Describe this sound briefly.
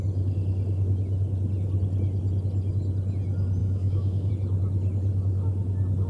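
Outdoor nest-cam ambience: distant birds calling and singing in short repeated trills throughout, over a steady low hum.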